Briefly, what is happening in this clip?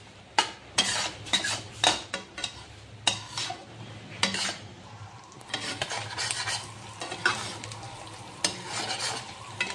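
Chicken intestines frying and sizzling in a nonstick wok while a spatula stirs them, scraping and knocking against the pan in irregular strokes.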